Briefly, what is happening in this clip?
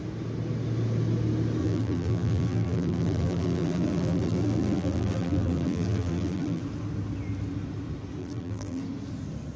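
A motor vehicle passing by.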